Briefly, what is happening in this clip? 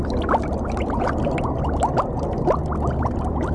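Underwater water sound: a steady low rumble under a constant, dense stream of bubbling and gurgling, muffled, with little high-pitched sound.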